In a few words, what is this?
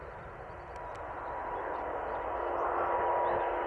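jet engine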